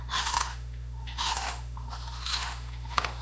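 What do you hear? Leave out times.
Crunching and chewing of caramel-coated corn puffs and peanuts from a Caramel Corn & Peanut snack bag, in irregular crisp bites one after another, with a steady low hum underneath.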